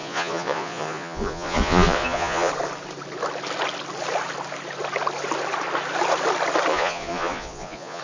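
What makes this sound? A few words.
ambient drone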